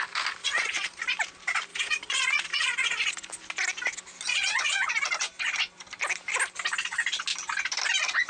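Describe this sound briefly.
Steel dado blade chippers, arbor washer and nut clinking and scraping against each other and the table saw's cast-iron top as a stacked dado set is taken apart and rebuilt on the saw arbor. The clatter comes in quick, irregular strokes.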